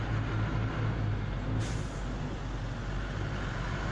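A truck engine running steadily, heard from inside the cab, with a deep, even drone. About two seconds in there is a brief, sharp hiss of air.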